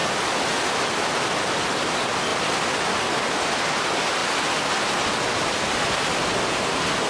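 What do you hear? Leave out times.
Tsunami surge of seawater pouring over a seawall and across a road: a steady, loud rush of churning water.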